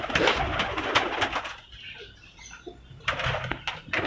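A flock of white domestic pigeons in a loft, wings flapping and clattering in the first second and a half and again near the end, with a quieter lull between, and cooing.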